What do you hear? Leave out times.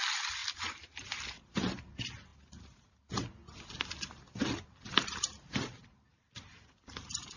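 Clear blue glitter slime being pressed and stretched by hand.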